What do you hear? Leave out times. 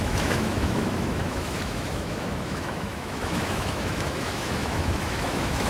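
Steady outdoor rushing noise with no distinct events.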